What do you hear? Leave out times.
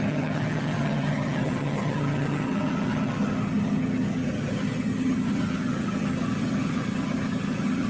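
Mitsubishi Canter truck's diesel engine idling steadily.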